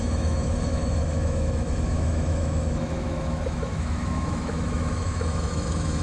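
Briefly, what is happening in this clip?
Bobcat tracked skid steer's engine running steadily under load, driving a hydraulic drive head that screws a helical pier into the ground.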